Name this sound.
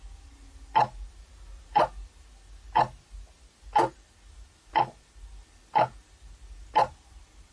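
clock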